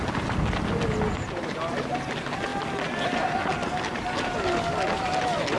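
Running footsteps of many marathon runners on an asphalt bridge roadway, a quick patter of footfalls throughout. A low rumble drops away about a second in, after which voices call out over the footsteps.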